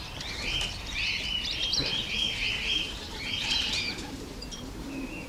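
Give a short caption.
Racing pigeons' wings flapping in repeated flurries as the birds fly in and land at their loft, home from a training flight.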